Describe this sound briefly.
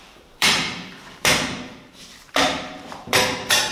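Hammer blows.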